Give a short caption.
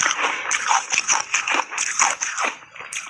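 Block ice coated in matcha powder being bitten and chewed, picked up close by a lapel microphone: a quick, irregular run of sharp crunches and cracks.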